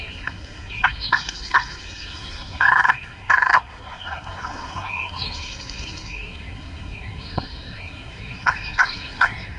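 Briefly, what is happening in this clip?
Eastern wild turkey gobblers gobbling again and again.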